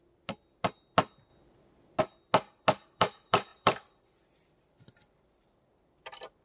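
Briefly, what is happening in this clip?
Sharp knocks: a few scattered ones.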